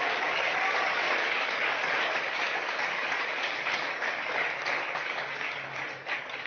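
Congregation applauding, the clapping slowly dying away and stopping near the end.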